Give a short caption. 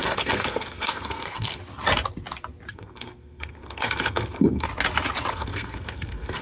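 Plastic doll packaging being handled and torn open: crinkling and rustling broken by irregular clicks and snaps.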